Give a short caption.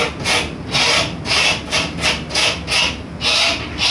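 A brush scrubbing the fins of an air conditioner indoor unit's evaporator coil in quick back-and-forth strokes, a short rasping scratch with each stroke.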